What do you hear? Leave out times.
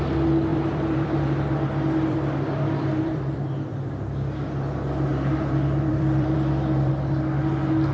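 A steady engine drone, a low hum with a higher overtone that holds its pitch throughout.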